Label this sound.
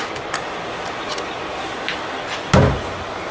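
hardboard sheet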